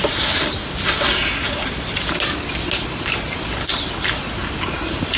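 A man chewing a mouthful of sloppy joe sandwich on a soft bun: faint, irregular small clicks of chewing over a low steady hum.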